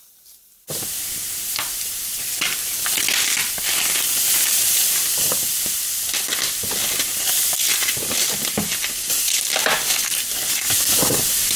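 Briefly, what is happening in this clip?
Hands squeezing and crushing crumbly coloured powder chunks into a wet, foamy, gritty mix.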